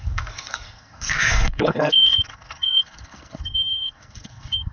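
Laser receiver on a grade rod beeping, signalling where the spinning laser beam strikes the rod: a few short high beeps and one longer beep. Before the beeps there is a loud rustle ending in a sharp knock.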